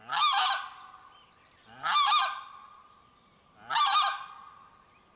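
Pinkfoot Hammer plastic goose call sounding three short, high honks imitating pink-footed geese, each about half a second long and roughly a second and a half apart. This is the high attention-getting call, used for geese passing far out.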